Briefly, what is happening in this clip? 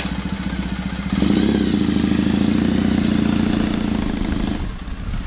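Motorcycle engine running as the bike pulls away and rides on, with its horn honked in groups of beeps.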